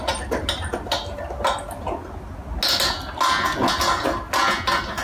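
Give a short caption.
Golden retriever eating dry kibble from a stainless steel bowl: irregular crunching and chewing, with kibble clattering against the metal bowl.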